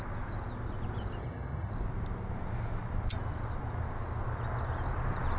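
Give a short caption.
Outdoor ambience.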